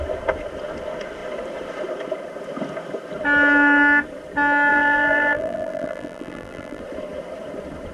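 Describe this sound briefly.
Underwater rugby referee's signal horn heard through the water.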